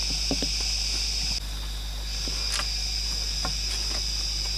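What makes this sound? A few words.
wood knocking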